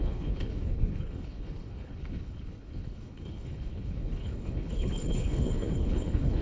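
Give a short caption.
Wind buffeting the camera microphone, mixed with tyre rumble and rattle from a mountain bike rolling fast down a dirt trail.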